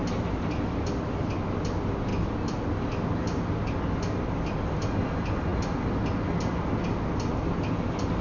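Regular ticking, a louder and a softer click alternating about two and a half times a second, heard inside a tram standing at a stop, over the steady low hum of the tram.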